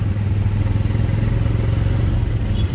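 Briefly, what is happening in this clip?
Tuk-tuk (auto-rickshaw) engine running as it drives, with a steady low drone.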